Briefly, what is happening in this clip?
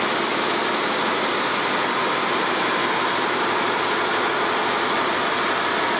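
Loud, steady machinery noise of a ship's engine room, with diesel engines running.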